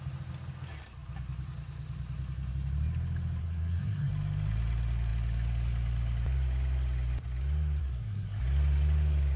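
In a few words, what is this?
car engine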